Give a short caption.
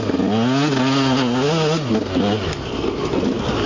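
KTM 125 SX two-stroke single-cylinder dirt bike engine revving up and down constantly while being ridden off-road, its pitch rising and falling with each blip of the throttle.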